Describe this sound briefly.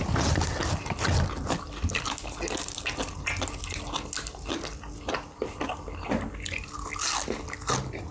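Close-up crunching and chewing of crisp raw vegetables and herbs eaten with grilled pork salad: irregular crisp bites and crunches.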